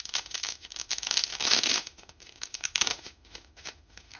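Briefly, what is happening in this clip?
Foil wrapper of a Pokémon card booster pack being torn open and crinkled.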